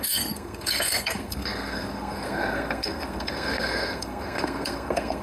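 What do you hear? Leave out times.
Metal hand tools clinking and knocking against each other and against engine parts while work goes on at the belt and alternator.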